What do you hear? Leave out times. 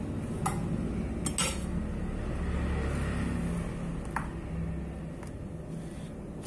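Japanese gyuto chef's knife (Sakai Takayuki Damascus 33-layer) slicing a tomato on a wooden cutting board.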